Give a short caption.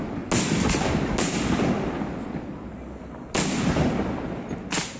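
Maxima Fireworks aerial display.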